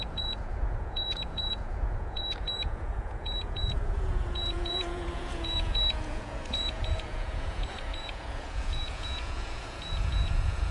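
DJI Mini 2 remote controller beeping its return-to-home alert: short high beeps in pairs, a pair about every second, while the drone flies itself back home. Wind rumbles low on the microphone underneath.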